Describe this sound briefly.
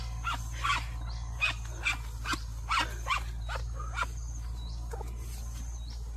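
Animal calls.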